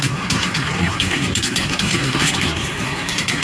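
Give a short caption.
Children's ride-on mini-train rolling around its small steel track: a steady low rumble with scattered clicks and clacks from the wheels and rail joints.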